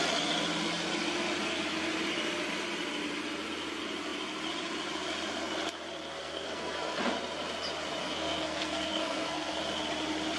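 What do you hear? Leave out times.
Hino diesel truck hauling a tank container, its engine running under load as it passes close by, with tyres hissing on wet asphalt.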